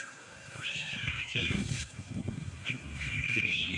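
A cat meowing twice, two long wavering, high-pitched meows, over low rustling and bumping.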